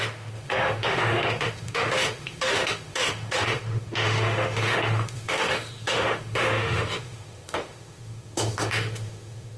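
Steel spoon scraping and clinking against a small steel tempering pan while stirring peanuts and seeds frying in oil, in irregular strokes about two a second. The strokes thin out about seven seconds in and stop.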